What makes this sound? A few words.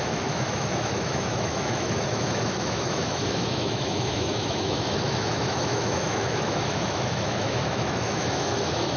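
stream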